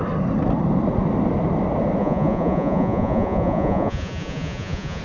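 Waterfall water pouring down close by, a loud, dense, steady rush of falling and churning water. About three and a half seconds in it cuts off abruptly to a quieter, thinner, even hiss.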